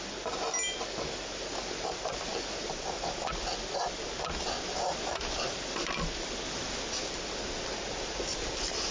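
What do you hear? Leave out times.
A knife scraped hard and fast along a ferrocerium fire-starting rod, throwing sparks onto a board of fine wood shavings to light a fire.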